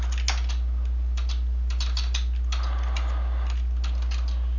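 Typing on a computer keyboard: scattered, irregular keystroke clicks over a steady low electrical hum.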